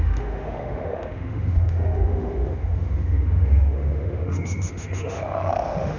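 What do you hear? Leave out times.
Calico kitten meowing in about four short, low calls, over a steady low rumble.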